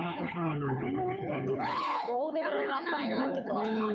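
A crowd of people talking over one another, with several voices close by and one voice rising and falling in pitch about two seconds in.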